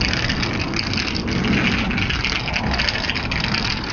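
Roller tip of a walking cane rolling along an asphalt path with a continuous fine rattling and clicking. The tip is noisy and due to be changed.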